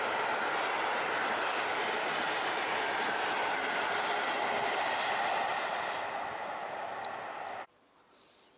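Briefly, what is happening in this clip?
Loud rolling rumble and rail noise of trains passing close by: an ET41 electric locomotive hauling open freight wagons, with a passenger train on the adjacent track. The noise eases slightly.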